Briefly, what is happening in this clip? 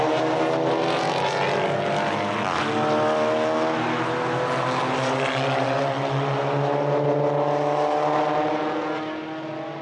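Race car engines accelerating hard up the track, several cars in a group, their notes rising in pitch as they pull through the gears.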